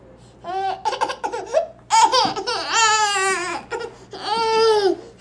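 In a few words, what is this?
baby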